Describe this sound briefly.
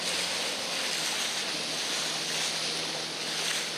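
A motorboat's engine running at a steady hum under heavy wind noise on the microphone, with water rushing past the hull.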